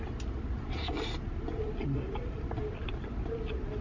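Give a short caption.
Mouth noises of eating rice and smoked fish by hand from a stainless steel bowl: scattered small clicks of chewing and lip smacking.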